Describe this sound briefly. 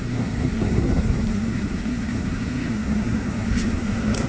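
Steady hum of running site machinery holding one even tone, with wind rumbling on the microphone and a few soft knocks.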